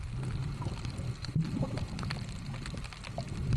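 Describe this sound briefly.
Underwater sound from a snorkeler's camera submerged in the sea.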